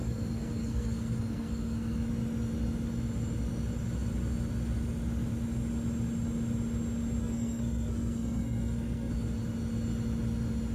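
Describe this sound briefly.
Steady cabin noise of a Boeing 717-200 on approach, heard from a window seat: a low rumble of rushing air and the rear-mounted Rolls-Royce BR715 turbofans, with a steady low hum and faint high whines above it.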